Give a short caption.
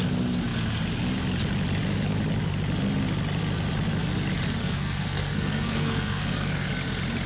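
A vehicle engine running close by, its pitch rising and falling again and again as it is revved, as in a vehicle working through mud.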